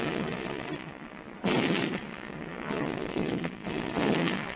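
Battle gunfire and artillery: a run of heavy booms about one to one and a half seconds apart, each dying away over about a second.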